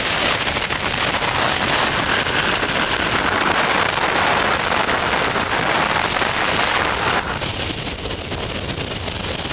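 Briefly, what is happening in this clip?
Avid light aircraft in flight, heard as a loud rush of airflow buffeting the wing-mounted camera's microphone.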